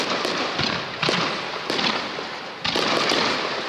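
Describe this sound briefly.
Starmine fireworks: a rapid barrage of small aerial shells launching and bursting.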